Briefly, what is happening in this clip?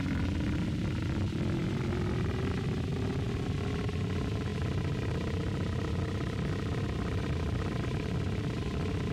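Gorenoise track.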